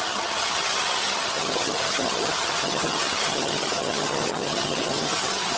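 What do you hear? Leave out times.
Combine harvester running steadily while cutting rice: a constant engine hum under a broad mechanical hiss.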